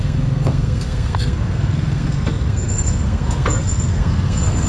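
Steady low rumble of motor traffic passing on the street, with a few sharp knocks at irregular intervals.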